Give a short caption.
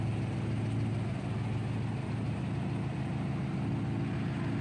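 A 2004 Corvette C5's LS1 V8, fitted with Trick Flow heads, a Comp cam and Kooks headers straight-piped with no mufflers, idling steadily.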